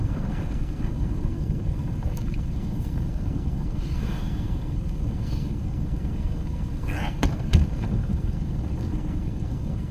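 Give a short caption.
Steady low rumble of wind and lake water against a small boat.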